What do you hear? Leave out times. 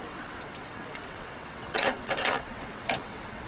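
Sharp plastic clicks and knocks from a small tripod desk fan being handled and set down on a camp table.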